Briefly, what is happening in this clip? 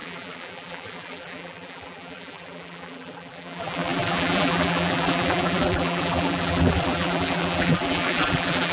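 Ocean surf breaking and washing up the beach, with wind rumbling on the microphone.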